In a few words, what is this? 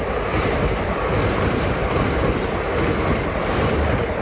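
train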